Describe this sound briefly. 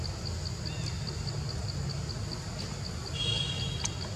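Outdoor forest ambience.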